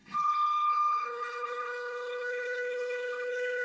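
Two narrow-gauge steam tank locomotives sounding their steam whistles together. A high whistle starts a moment in, and a lower one joins about a second in, making a steady two-note chord. The higher whistle stops shortly before the end while the lower one carries on.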